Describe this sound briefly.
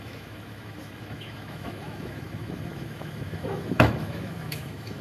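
Dump truck's diesel engine running as the truck lowers its tipped bed and pulls away from a dumped load of soil.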